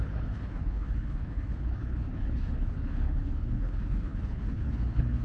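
Steady low rumble of distant city road traffic.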